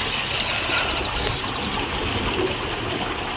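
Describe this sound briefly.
Seawater lapping and trickling among rocks at the shoreline.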